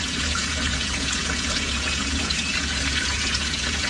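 Steady trickle of running water over a low, steady hum.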